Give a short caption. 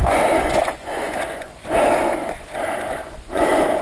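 A hiker's heavy breathing while labouring uphill on a rocky mountain trail.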